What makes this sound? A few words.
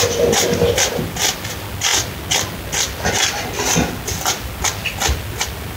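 hairbrush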